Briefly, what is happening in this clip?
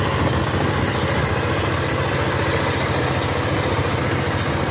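Single-cylinder diesel engine of a two-wheel power tiller running steadily under load as its cage wheels churn through a flooded rice paddy.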